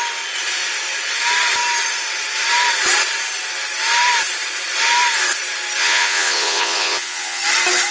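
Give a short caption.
Wooden 2x4 boards handled and set down on a workbench, giving scattered clicks and knocks.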